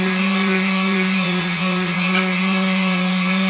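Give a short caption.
Corded electric drill boring into a block of dark wood, in three short runs that each spin up, hold and wind down.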